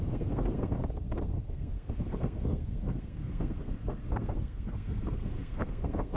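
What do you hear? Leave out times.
Strong, gusting wind buffeting the camera's microphone: a constant low rumble broken by rapid flutters and thumps.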